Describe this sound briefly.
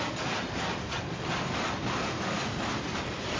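Freight train of open coal wagons rolling past close by: a steady loud rumble with a continuous clatter of wheels over the rails.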